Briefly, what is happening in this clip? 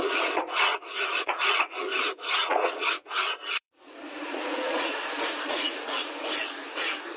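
An angle grinder with a flap disc grinds along a leaf-spring steel machete blade.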